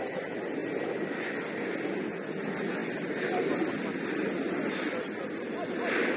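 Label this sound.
voices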